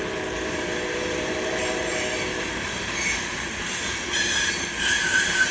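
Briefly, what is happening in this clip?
Loaded coal train's hopper cars rolling past, steady wheel-on-rail noise with squealing wheels.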